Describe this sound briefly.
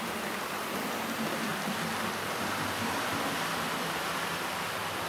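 00 gauge model train passing: a silver streamlined LNER A4 locomotive hauling silver coaches, its wheels rolling on the rails and its motor humming as a steady rushing rumble.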